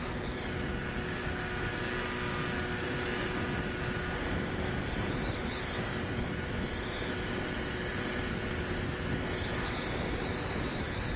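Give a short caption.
EPP foam FPV model plane in flight, heard from its onboard camera: the motor and propeller whine steadily under a rush of wind noise, the higher part of the sound swelling and easing a few times.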